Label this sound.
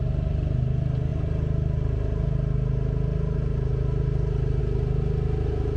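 riding mower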